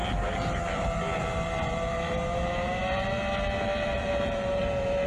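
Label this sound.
outboard motor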